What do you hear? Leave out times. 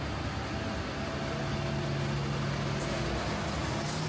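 City street traffic with engines running.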